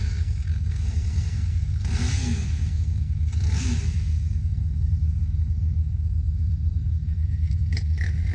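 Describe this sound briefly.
Off-road engines: a side-by-side UTV engine running with a steady low drone.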